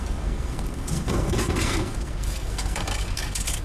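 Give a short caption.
Steady street traffic noise.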